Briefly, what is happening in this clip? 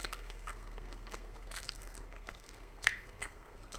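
Close-up eating sounds of a woman eating rice by hand: chewing with many irregular sharp mouth clicks and smacks, along with her fingers squishing and mixing rice on a steel plate.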